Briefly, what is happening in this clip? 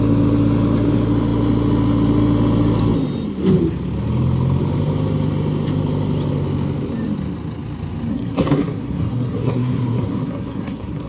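Diesel engines of a JCB backhoe loader and a tractor working in a river to move a loaded tractor-trailer stuck in the water, revving up, holding and dropping back again several times. A few sharp knocks sound over the engine noise.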